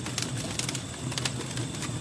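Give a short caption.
Wood embers in a metal fire bowl crackling, with many irregular small snaps and pops over a low rumble.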